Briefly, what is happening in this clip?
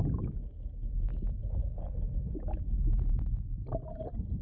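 Sea water rushing past a camera held at the surface from a moving boat.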